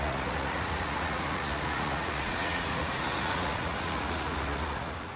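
Steady street noise of road traffic, fading out near the end.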